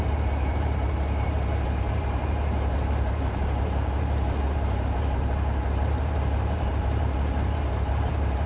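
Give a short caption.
Diesel engine of a lattice-boom cable-logging machine running steadily at a low, even speed.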